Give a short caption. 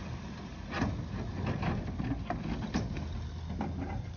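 Heavy diesel earthmoving machinery running.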